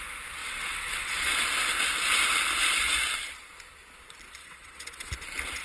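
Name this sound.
snow carving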